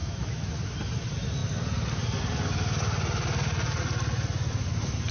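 Motorcycle engine running nearby, a steady low pulsing rumble that grows louder about halfway through and eases slightly near the end.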